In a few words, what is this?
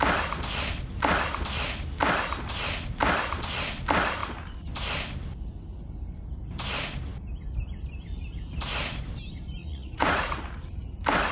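hiss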